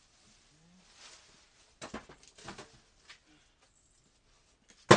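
Objects being handled and knocked about, a few short rustles and knocks, then one loud bang near the end.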